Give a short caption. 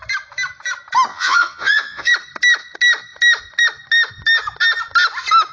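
Red-legged seriema calling.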